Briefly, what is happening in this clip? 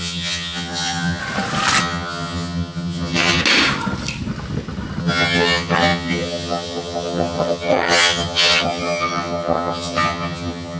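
A metal cooking pot, its lid and a cooking utensil clanking against one another.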